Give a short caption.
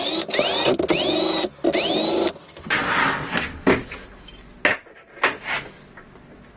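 Cordless drill driving a machine screw through a 3D-printed plate into aluminium C-beam.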